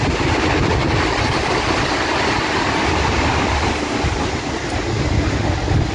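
Outdoor ambience of wind buffeting the microphone in irregular low gusts, over a steady hiss of distant traffic.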